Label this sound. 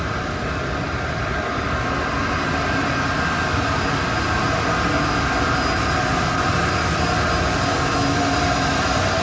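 factory machinery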